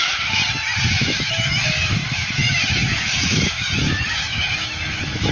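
A large flock of corellas screeching, a dense harsh chorus of many overlapping calls, with a low rumble underneath.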